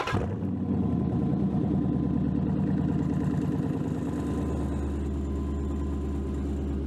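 Dodge Charger Daytona's Hemi V8 starting through a Solo Performance cat-back exhaust with the exhaust dumps open: a brief crank, then the engine catches and idles loudly. The idle settles and deepens about three and a half seconds in.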